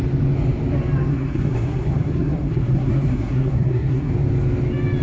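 A steady low hum and rumble of machinery, with a cat's faint meow right at the start and another near the end.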